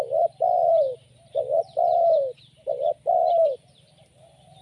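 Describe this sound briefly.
Spotted dove cooing over and over.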